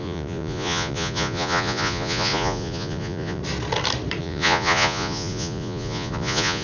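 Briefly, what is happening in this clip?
Scissors snipping through construction paper in short, irregular cuts, with the paper rustling as the sheet is turned to follow a curved line.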